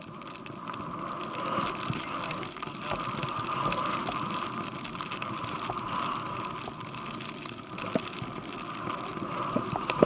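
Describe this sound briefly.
Skis sliding and turning through deep powder snow, a steady hiss with wind rushing over the helmet-camera microphone.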